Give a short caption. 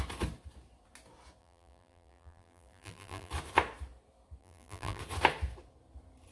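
Kitchen knife chopping a red onion thin on a cutting board: several quick runs of knife strokes knocking on the board, with short pauses between them.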